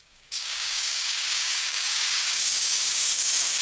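Water hose with a brass nozzle spraying at high pressure: a steady hiss that starts suddenly about half a second in and grows a little louder. It is the rain test that checks the helicopter cabin stays watertight.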